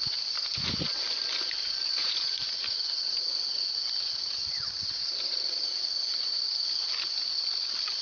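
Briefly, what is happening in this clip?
A steady, high-pitched insect chorus, with scattered soft crinkles and clicks from plastic grafting tape being wound by hand around a durian graft.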